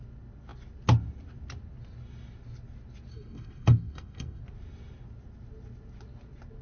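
Trading cards being handled and sorted by hand: small flicks and clicks, with two sharp knocks, one about half a second in and one about three and a half seconds in, over a steady low hum.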